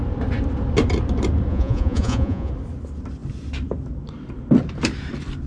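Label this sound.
electrical outlet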